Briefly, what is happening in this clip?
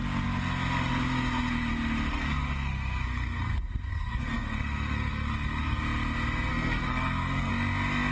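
Yamaha TDM900's parallel-twin engine accelerating and easing off through a series of bends, its pitch rising and falling again and again, with a few brief dips where the throttle closes, under steady wind rush.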